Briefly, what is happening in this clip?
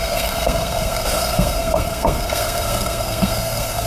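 A wooden spoon stirring sliced mushrooms and tomatoes in hot oil in a stainless steel pot. Under the steady sizzle of frying there are frequent, irregular knocks of the spoon against the pot.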